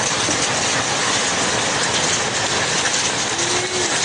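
Hail and heavy rain falling steadily, a loud, dense, even noise with no break.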